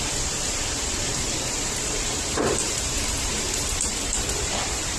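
Oats cutlets shallow-frying in oil in a flat pan: a steady fine sizzle. A few sharp clicks come in the second half as cooked cutlets are lifted out with metal tongs.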